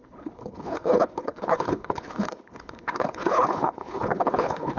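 Stiff moulded plastic clamshell packaging crackling and clicking as it is bent and pried apart by hand, a rapid run of sharp plastic snaps and creaks.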